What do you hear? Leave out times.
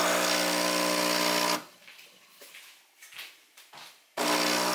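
Philips automatic espresso machine running.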